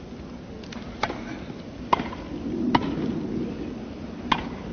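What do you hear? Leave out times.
Tennis ball struck by rackets during a rally: about five sharp hits at uneven intervals, two of them in quick succession like volleys at the net.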